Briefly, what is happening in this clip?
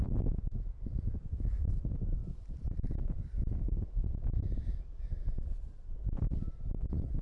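Wind buffeting the microphone: a loud, uneven low rumble that comes and goes in gusts, with light handling clicks.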